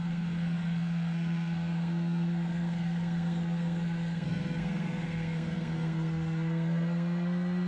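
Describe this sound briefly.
BMW sport motorcycle's engine at speed on a race track, with a rush of wind noise.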